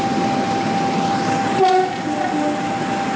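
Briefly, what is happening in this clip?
Class 50 diesel locomotive's English Electric 16-cylinder engine idling at standstill with a steady whine.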